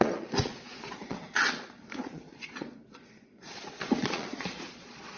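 Cardboard box being opened by hand: flaps pulled open and the box handled, with irregular scraping and rustling and a few sharp clicks and knocks.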